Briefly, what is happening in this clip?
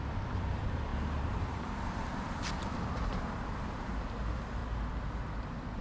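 Street traffic.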